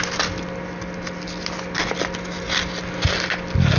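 Small plastic bags of craft beads being handled and opened, with light crinkling and beads clicking, heard as a few scattered short clicks and a couple of soft knocks against the wooden table.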